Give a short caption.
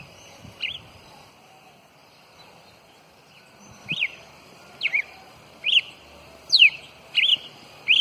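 Caged male Campina songbird singing.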